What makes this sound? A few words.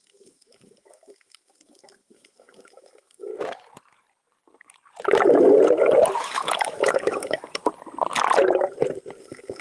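underwater bubbles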